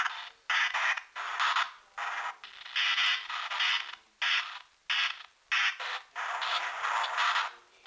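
Spirit box app on a smartphone sweeping through radio noise: choppy bursts of static that cut in and out about twice a second.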